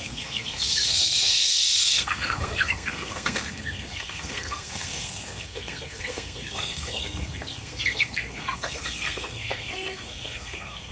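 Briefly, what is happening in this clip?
A flock of 60-day-old Sonali chickens clucking and peeping continually in low, scattered calls. Four louder bursts of high hissing noise break in.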